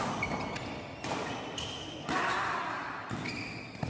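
Badminton rally: five racket strikes on the shuttlecock about a second apart, each ringing in the hall, with short squeaks of court shoes between them.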